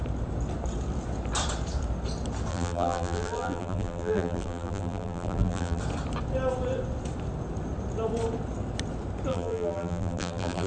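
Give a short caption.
Indistinct, scattered voices over a steady low rumble on the microphone, with a few sharp clicks.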